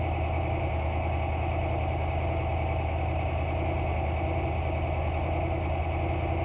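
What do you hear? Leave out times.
A 900-horsepower Trophy Truck's race engine idling steadily, heard from inside the cockpit.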